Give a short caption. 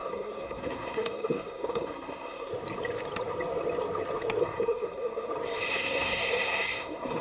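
Scuba regulator exhaust bubbles recorded underwater.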